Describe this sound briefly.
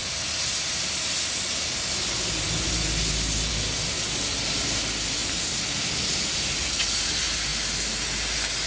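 Oxy-fuel cutting torch on a track-mounted cutting carriage hissing steadily as it cuts through steel.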